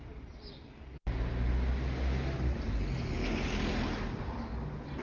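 City street traffic: a low rumble of passing vehicles with tyre hiss that swells about three and a half seconds in and again near the end. The sound drops out for an instant about a second in and comes back louder.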